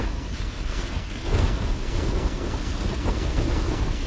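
Storm wind of about 25 to 40 mph buffeting a tent's flysheet and rumbling on the microphone, a steady loud noise.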